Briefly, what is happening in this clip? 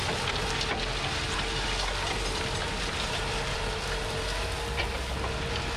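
Ford New Holland 7740's 5.0-litre four-cylinder diesel engine running steadily under load, pulling a four-furrow reversible plough, with a constant whine over the low engine rumble and a crackling noise on top.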